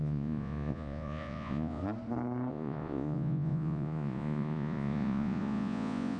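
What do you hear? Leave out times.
Rally car engines revving hard on a tarmac street stage. The engine note climbs and drops again and again as the cars accelerate through the gears and slow for corners.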